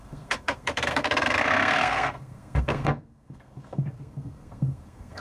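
A wooden-framed cabin door in a small yacht interior creaking for about two seconds as it swings, then several sharp knocks and a latch click as it is shut, followed by a few light knocks and handling sounds.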